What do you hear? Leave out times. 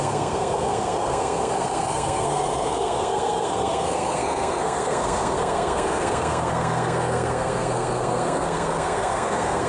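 Handheld gas torch burning with a steady hissing jet of flame aimed at a coffee maker.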